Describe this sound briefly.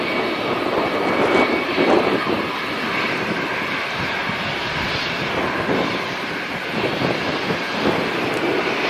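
Airbus A321 jet engines running at a distance as the airliner taxis.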